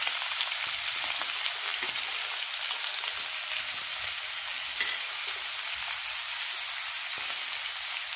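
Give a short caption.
Chopped onions sizzling in hot oil in a kadai as they are sautéed for a tempering, with a slotted spoon stirring and clinking against the pan a few times.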